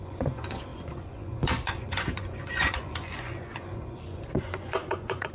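Scattered light clicks and taps of hard objects being handled at a wooden table, with a quick run of four near the end, then the sound cuts off abruptly.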